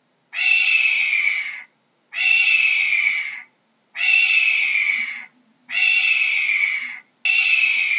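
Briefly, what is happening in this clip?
Hawk screaming.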